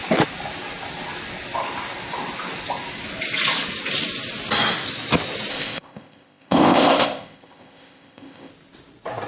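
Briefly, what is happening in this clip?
Water running steadily from a kitchen tap, with a few sharp clicks and knocks.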